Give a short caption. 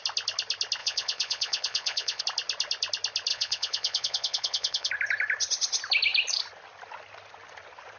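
Sikatan londo songbird singing long, very fast trills of rapidly repeated high notes.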